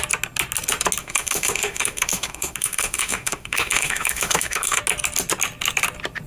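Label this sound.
clicking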